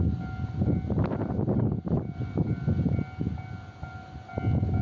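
Strong wind buffeting the microphone in irregular gusts, easing briefly about two-thirds of the way through. Faint steady high tones sound underneath.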